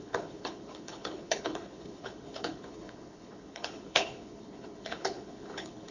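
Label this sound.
wrench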